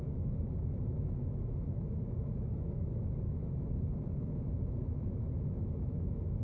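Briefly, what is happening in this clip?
Steady low rumble of an airliner's cabin in flight: jet engine and airflow noise, unchanging throughout.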